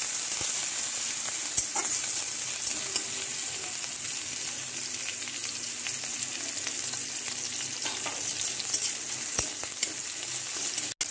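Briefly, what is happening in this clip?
Small shrimp sizzling steadily as they fry in mustard oil in a kadai, with a spatula stirring them and now and then clicking and scraping against the pan.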